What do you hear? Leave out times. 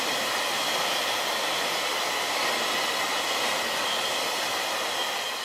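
Freight train of tank wagons behind an EH200 electric locomotive rolling past at speed: a steady rumble of wheels on rail with repeated sharp clacks over the rail joints and a thin ringing wheel squeal.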